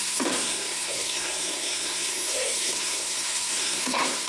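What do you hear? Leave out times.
Rice vermicelli and sliced sausages frying and sizzling in a small black frying pan while a spatula stirs them, scraping and tapping against the pan.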